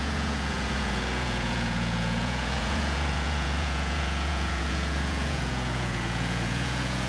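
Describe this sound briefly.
Yanmar EF393T four-wheel tractor's diesel engine running steadily under load while it pulls a rotary tiller through wet paddy mud. The engine note rises and falls slightly as the load changes.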